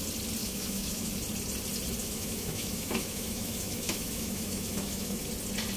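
Royal bibingka sizzling in its metal pan in a hot oven: a faint, steady hiss with a few small ticks, over a low steady hum.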